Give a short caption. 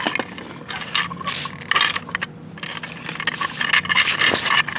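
Hands gathering paper scraps off a concrete sidewalk and dropping them into small plastic toy garbage cans and a toy garbage truck's hopper: a run of light scrapes, rustles and plastic clicks and clatters.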